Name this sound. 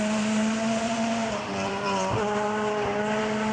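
rally car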